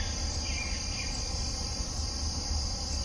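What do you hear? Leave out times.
Steady high chorus of crickets.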